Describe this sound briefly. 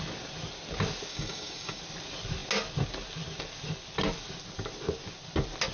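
A silicone spatula clicking, knocking and scraping against a stainless steel skillet as flour is stirred into sautéed vegetables.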